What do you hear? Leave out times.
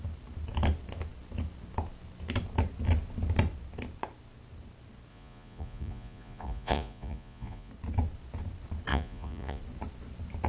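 Yellow Labrador retriever gnawing a dried chew stick: irregular crunching and clicking bites with pauses between runs of chewing.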